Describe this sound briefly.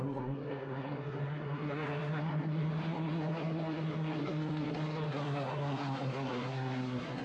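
Several single-engine propeller aerobatic planes flying in formation overhead, their piston engines running loud and continuous, the pitch sliding up and down as they manoeuvre and pass.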